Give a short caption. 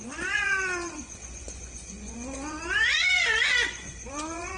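Cats caterwauling in a fight: a series of long, drawn-out yowls that bend up and down in pitch, four in all.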